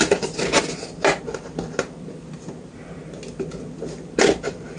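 Cardboard flap of a blind-box case being handled and bent into place: light rubbing and scraping, with a sharp tap about a second in and a louder one near the end.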